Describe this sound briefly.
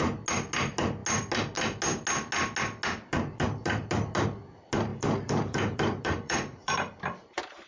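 Hammer blows on a metal cup washer held in a bench vise, folding its lip over a new tie bar bush.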